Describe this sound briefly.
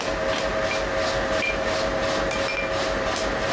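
Hand hammer forging a red-hot twisted steel bar on an anvil.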